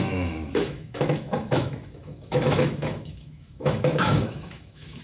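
Irregular metal clunks and rattles from a popcorn machine's aluminium pan and stirring arm being handled, a handful of sharp knocks that thin out toward the end.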